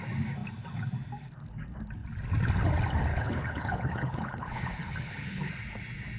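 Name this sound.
scuba regulator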